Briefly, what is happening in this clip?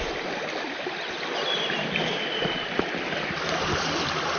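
Small shallow burn flowing over its stony bed, a faint steady rush of running water.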